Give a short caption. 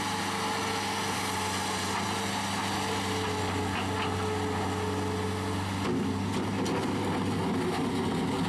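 2001 New Holland LS170 skid steer's four-cylinder turbo diesel running steadily under load as the loader works a gravel pile.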